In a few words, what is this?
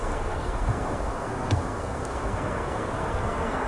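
birds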